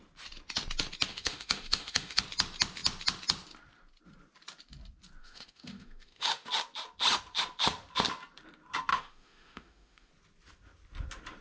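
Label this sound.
cordless drill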